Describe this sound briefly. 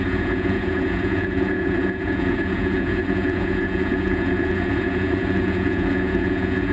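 Drag car's engine idling, recorded on board, loud and steady with no revving.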